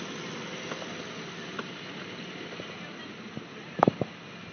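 A distant tractor engine running steadily, with one sharp knock about four seconds in.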